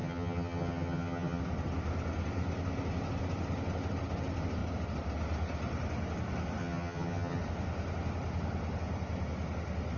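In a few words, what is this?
combine harvester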